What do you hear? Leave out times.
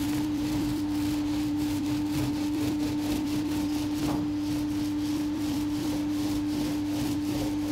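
A steady one-note hum that does not change, with faint soft rubbing of a small paint roller spreading primer over the boat's roof.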